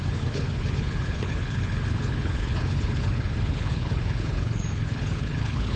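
Steady low rumble of street traffic, with vehicle engines running close by and a few faint clicks and clatters.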